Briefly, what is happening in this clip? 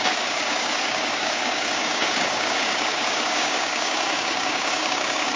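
International 986 tractor's six-cylinder turbo diesel engine running steadily at low revs while the tractor is driven slowly up the ramps onto a flatbed trailer.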